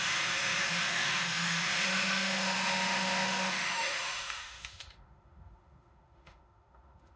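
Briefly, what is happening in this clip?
Corded oscillating multi-tool with a toothed wood blade cutting through a strip of wooden trim.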